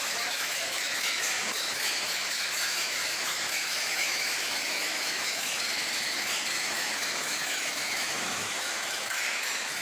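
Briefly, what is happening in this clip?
1932 Ford AAB truck's four-cylinder engine running steadily on its first start, with a busy mechanical clatter.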